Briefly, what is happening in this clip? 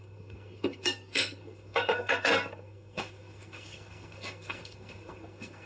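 Metal cutlery clinking on a ceramic plate as the knife and fork are set down.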